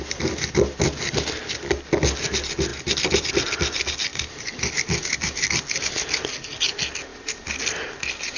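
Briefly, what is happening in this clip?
Small screwdriver scraping caked rust and sludge out of the inside of a steel socket: rapid, irregular scratching and rasping.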